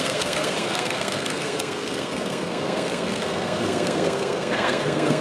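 Model train of passenger coaches rolling along the layout track: a steady rumble and hiss of small wheels on rails, over the general noise of a busy exhibition hall.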